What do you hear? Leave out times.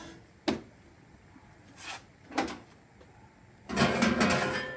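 Aluminum fuel cell being shifted and set down on its mounting plates.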